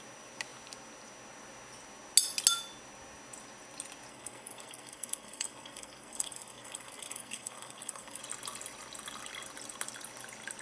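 A drink being poured into a glass tumbler holding fruit pieces: a steady splashing fill, with a few sharp clinks against the glass about two seconds in.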